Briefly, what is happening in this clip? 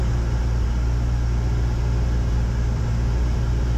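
Cessna 172's single piston engine and propeller droning steadily in cruise, heard inside the cabin, a low even hum with no change in pitch.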